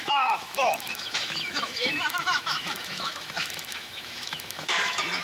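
A sharp hit just after the start as a folding chair is swung down onto a wrestler, followed by shouting voices and another sharp crash near the end.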